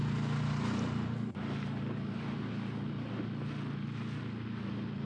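Small outboard motor on an inflatable boat running steadily at trolling speed, with water rushing past the hull. About a second in, the sound drops a little in level and carries on steadily.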